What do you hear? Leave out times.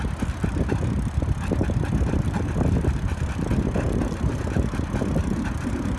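Bicycle rolling along a paved path: a steady low rumble of tyres on the pavement, with many light clicks and rattles.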